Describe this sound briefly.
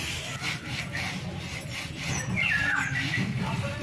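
Small birds chirping in short falling calls a few times.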